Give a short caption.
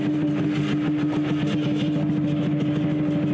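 Loud, continuous Chinese lion-and-dragon-dance percussion, a big drum with clashing cymbals and gongs played without a break, over a steady low drone.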